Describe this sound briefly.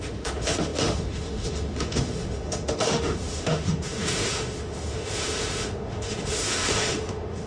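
A knife cutting open a large cardboard shipping box, with irregular scrapes, clicks and short hissy slitting sounds.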